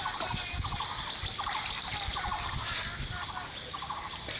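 An animal's short rattling call, a quick run of even notes, repeated about every three-quarters of a second, over a steady high-pitched whine.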